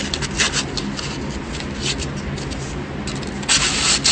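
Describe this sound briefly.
Hand scrubbing the tarnished brass face strip of an old Stanley square's wooden stock with an abrasive. Light scratchy strokes come first.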